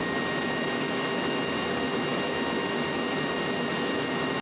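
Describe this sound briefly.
MV-22 Osprey's turbines running on the ground: a steady whine over loud hiss, broken by three sudden cuts.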